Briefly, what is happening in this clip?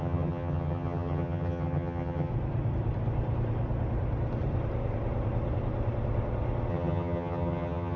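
Semi truck's diesel engine and road noise heard from inside the cab while driving, a steady low drone.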